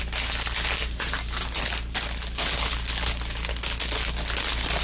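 Plastic packaging from a diamond-painting kit crinkling as it is handled, in irregular crackles.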